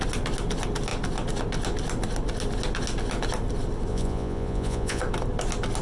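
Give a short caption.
A tarot deck shuffled overhand by hand.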